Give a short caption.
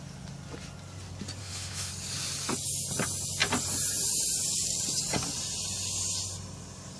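Pneumatic impact wrench running a bolt in on the lower control arm's mounting bracket.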